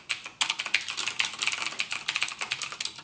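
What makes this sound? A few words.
keyboard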